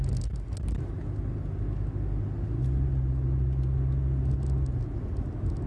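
Car driving along a road, heard from inside the cabin: a loud, steady low rumble of engine and road noise, with a deeper drone at the start and again from about two and a half seconds in for about two seconds.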